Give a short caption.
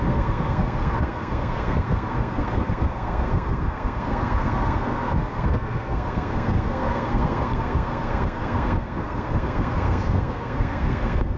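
Steady road and tyre noise of a vehicle driving at highway speed, with wind rushing over the microphone.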